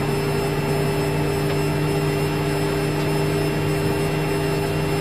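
Steady hum in an Airbus A320neo cockpit with only engine 2 running at idle: a few steady low tones over a faint, even hiss.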